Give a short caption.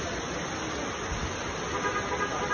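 Heavy rain and wind in a storm, a steady rushing hiss.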